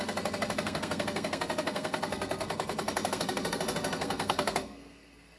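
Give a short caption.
Hydraulic breaker hammer on a Menzi Muck M545x walking excavator pounding concrete in rapid, rhythmic blows, in three long spells. Between the spells the hammer stops and only the excavator's quieter running is heard.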